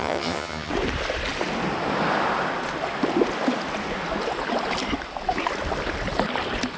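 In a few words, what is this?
sea waves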